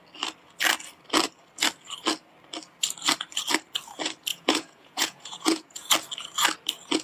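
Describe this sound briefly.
Hard clear ice being bitten off and crunched between the teeth.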